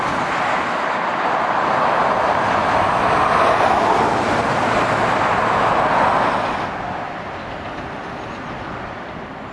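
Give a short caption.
Motorway traffic passing below: a steady rush of tyre and engine noise from lorries and cars.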